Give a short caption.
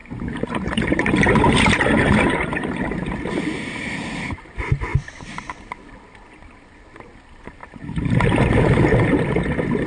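A scuba diver breathing through a regulator underwater.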